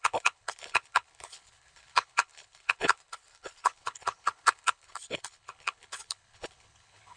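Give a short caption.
Cleaver chopping raw pork into mince on a wooden chopping block.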